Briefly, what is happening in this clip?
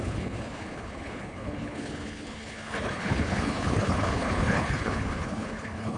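Ocean surf breaking on a sandy beach.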